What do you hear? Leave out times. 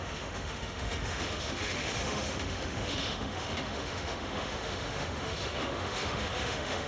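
Caterpillar D6XE diesel-electric crawler dozer at work: its engine running steadily under the clanking of its steel tracks, with broken stone scraping and tumbling ahead of the blade in a few louder bursts.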